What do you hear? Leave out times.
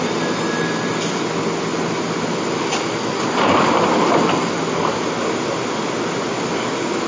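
An R68 subway train standing at the platform with its steady equipment hum.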